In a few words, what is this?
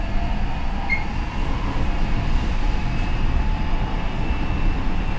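electric train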